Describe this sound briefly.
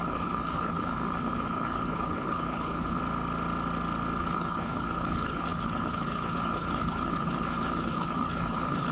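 WEN 3800-watt inverter generator running at a steady engine speed, its engine note holding constant with a strong steady high hum on top.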